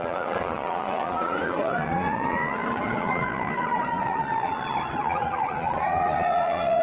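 Several fire engine and emergency vehicle sirens sounding at once, overlapping wails and fast yelps, with one long tone slowly falling in pitch through the second half.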